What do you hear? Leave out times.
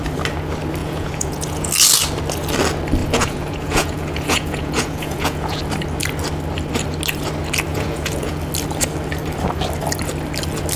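Close-miked eating: chewing, mouth smacks and scattered crunchy bites, with fingers squishing soft khichdi.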